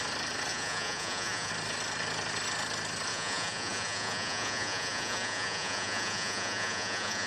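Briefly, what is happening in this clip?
Borewell drilling rig boring into the ground.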